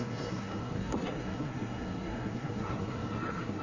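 Steady background noise, a hum and hiss, with a single sharp click about a second in.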